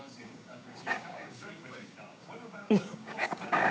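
Great Dane puppy giving one short, loud bark about three seconds in, with quieter whimpering noises around it.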